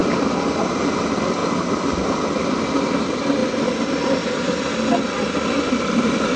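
Small motorised grain mill running steadily, grinding yellow beans into a coarse meal.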